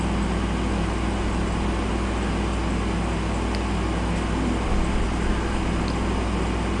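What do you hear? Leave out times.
Steady low electrical hum with a fan-like hiss of background noise.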